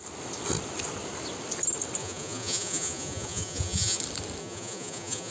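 Goat grazing: grass tearing and rustling as it crops mouthfuls, in a few short crisp crackles about a second apart.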